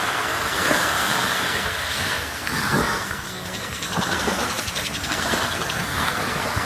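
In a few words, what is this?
surf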